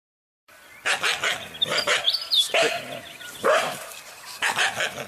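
A trapped wild dog, held by a back foot in a walk-through trap set, barking aggressively. The sharp barks come in short bursts of two or three, starting about a second in.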